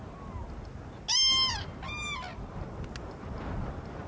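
Common cranes calling: two loud calls about half a second each, back to back a little over a second in, after a fainter call near the start. Wind rumbles on the microphone throughout.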